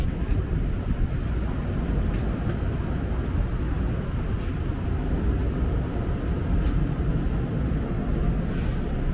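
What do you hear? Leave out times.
Running noise of a Daegu Line 3 monorail train in motion, heard from inside the car.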